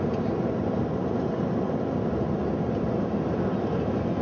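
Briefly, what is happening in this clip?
Steady airliner cabin noise: the aircraft's engines and airflow droning evenly in flight, with a few faint steady tones running through the drone.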